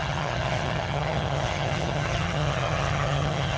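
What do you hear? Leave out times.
Airliner jet engines at takeoff power on a departure.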